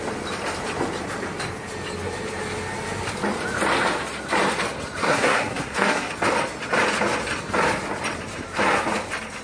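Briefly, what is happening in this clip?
XCMG rotary drilling rig working its drilling bucket over a pile bore.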